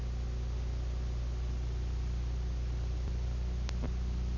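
Steady hiss and low electrical hum from an old videotape transfer, with one sharp click about three and a half seconds in.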